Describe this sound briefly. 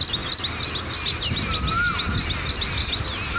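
Small birds calling.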